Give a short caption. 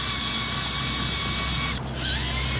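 Lego EV3 Mindstorms robot race car's electric motors whining steadily as it drives.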